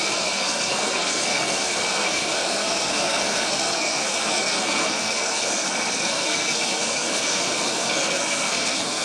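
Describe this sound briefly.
Boeing 747's jet engine starting up.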